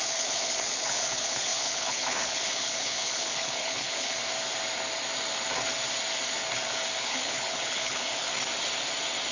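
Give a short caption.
Shark vacuum cleaner running steadily with its crevice tool, with a constant whine, sucking up a pile of sequins and paper confetti that crunch and rattle up the tool.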